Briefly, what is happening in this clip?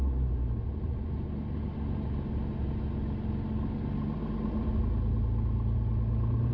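Light single-engine propeller airplane's engine heard from inside the cockpit. It runs at low power while taxiing.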